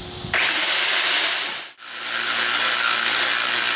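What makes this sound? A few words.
core drill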